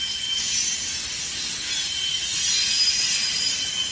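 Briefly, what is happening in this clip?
Empty grain covered-hopper cars of a freight train rolling past, their wheels squealing on the rail with several high, steady tones over the rumble of the trucks.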